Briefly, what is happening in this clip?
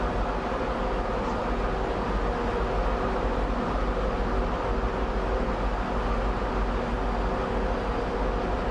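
Steady machinery and wind noise on a warship's deck with a low hum.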